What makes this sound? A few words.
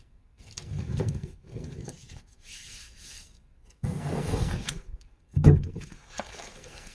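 chalk crushing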